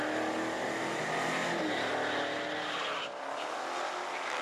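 A modern Dodge Challenger and a classic Chevrolet El Camino accelerating hard side by side down a drag strip, engines at full throttle and climbing in pitch, with a brief dip about two and a half seconds in at a gearshift.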